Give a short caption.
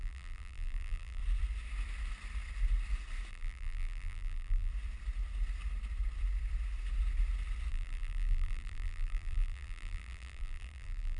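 Dog sled running along a packed snow trail.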